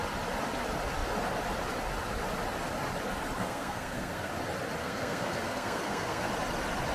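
River water rushing and splashing over boulders in a shallow rapid, a steady rush with no let-up.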